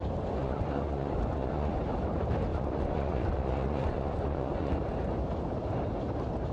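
Wind buffeting the microphone of a camera mounted on the roof of a moving car, mixed with the car's road noise. It is a loud, steady rumble that cuts in abruptly just after the start.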